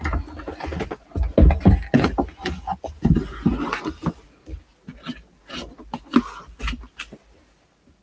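Handling noise from small glass essential-oil bottles being taken out of and put back into a cardboard box: irregular clicks and soft knocks, with a few louder knocks about one and a half seconds in that thin out toward the end.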